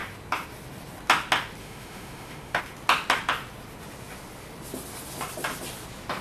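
Chalk writing on a blackboard: a run of short tapping, scratching strokes. About four and a half seconds in, a softer high rubbing hiss as chalk is wiped off the board by hand.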